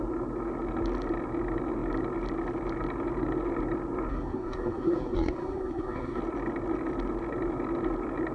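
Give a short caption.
Steady riding noise of a bicycle rolling along a paved bike path, heard from the moving bike: an even rumble with a constant hum and scattered light clicks and rattles.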